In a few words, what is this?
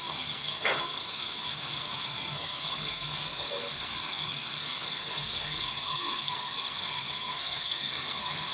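band saw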